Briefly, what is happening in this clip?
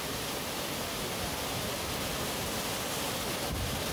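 Steady rush of a waterfall pouring into a rock plunge pool, growing slightly louder.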